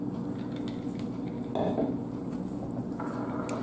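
One sharp clink of tableware against the table a little under two seconds in, followed by a few faint taps and handling sounds over low room noise.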